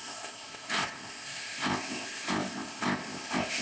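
Saddle-tank steam locomotive moving off slowly, its exhaust chuffing in hissing beats about every half second, starting about a second in.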